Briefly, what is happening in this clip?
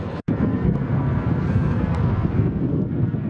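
Outdoor camera-microphone sound of a motor vehicle running, with wind on the microphone.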